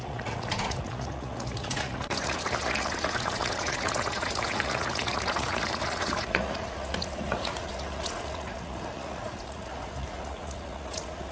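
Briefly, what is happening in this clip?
Spaghetti cooking in a tomato broth in a pot while it is stirred with a spatula.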